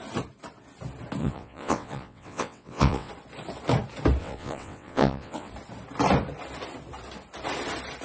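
Objects and boxes being handled and set down: an irregular run of sharp knocks and bumps, followed by a steadier rustling toward the end.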